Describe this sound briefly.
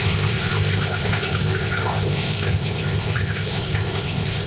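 Steady rushing roar of a commercial gas wok burner heating oil in an iron wok, over a low, gently pulsing hum.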